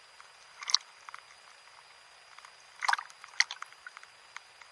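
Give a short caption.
Small waves lapping and splashing against a camera housing bobbing at the sea surface.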